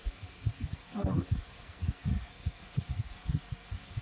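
Soft, irregular low thuds, about three or four a second, over a faint steady hum, with a short spoken 'uh' about a second in.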